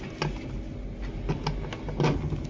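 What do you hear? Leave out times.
Metal crocodile clips on test leads clicking and rattling as they are clipped onto the terminal studs of a resistance block. A few sharp clicks are scattered through.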